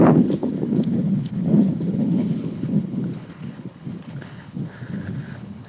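Outdoor rumble on a phone microphone: low, uneven thuds and wind noise, loudest in the first half-second and fading after.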